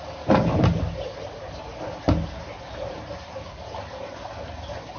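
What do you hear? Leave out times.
Hard plastic knocks and clacks as a washing machine's control board housing is pushed and seated into its top panel.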